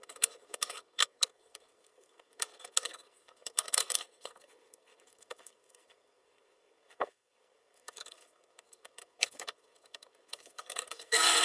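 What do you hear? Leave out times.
Workshop handling and scraping noises.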